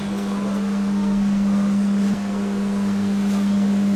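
A steady low-pitched hum on one tone, briefly dipping a little past halfway and then carrying on.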